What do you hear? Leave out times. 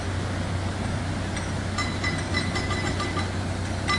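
Narrowboat's diesel engine running steadily at low revs in the lock, a low hum.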